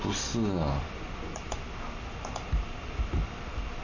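A short wordless vocal sound falling in pitch near the start, then two pairs of sharp computer keyboard key clicks as keys are pressed.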